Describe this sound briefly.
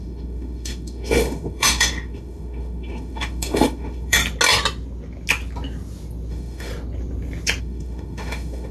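Metal spoon and chopsticks clinking and scraping against a porcelain soup bowl, with chewing in between. The clinks come irregularly.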